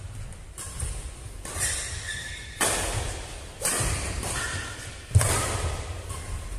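Doubles badminton rally played with a plastic shuttlecock: about seven sharp racket hits, roughly one every second, with thudding footfalls on the court, echoing in a large hall.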